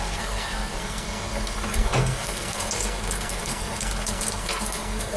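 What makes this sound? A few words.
frying oil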